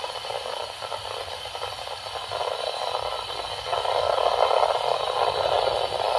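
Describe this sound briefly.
Midland weather radio's speaker hissing with a harsh, static-filled signal.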